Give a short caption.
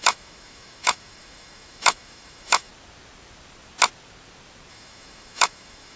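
Computer mouse clicking: seven sharp single clicks, unevenly spaced.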